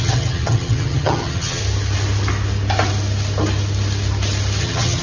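A utensil stirring noodles and chicken in a hot frying pan: irregular scrapes and taps against the pan over a low sizzle, with a steady low hum beneath.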